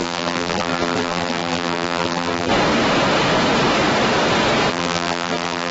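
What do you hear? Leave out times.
Tornado wind on the microphone: a steady, very loud noise at the limit of the recording.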